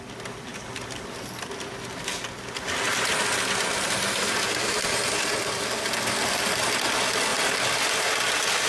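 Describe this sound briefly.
N scale model train running around its track: a steady motor-and-wheel whir that grows louder as the train comes closer.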